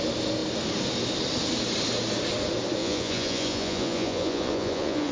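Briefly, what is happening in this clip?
Shinkansen train moving along the platform, with a steady rolling rumble of the wheels and a constant hum from its motors.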